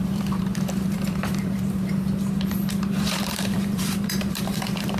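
Clear plastic bag crinkling and crackling as it is handled and opened, starting about three seconds in, over a steady low hum.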